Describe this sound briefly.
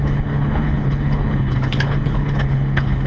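Volvo 240 rally car's engine running at steady revs, heard from inside the cabin, over the crunch of gravel under the tyres.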